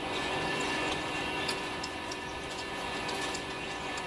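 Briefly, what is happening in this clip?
Two-spindle CNC plate drilling machine running with a steady whine.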